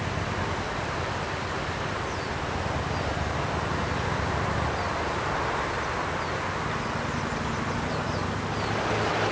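Steady outdoor wind noise with a low hum and a few faint, high bird chirps. About eight and a half seconds in, a motorboat's engine and the splash of its wake come in louder.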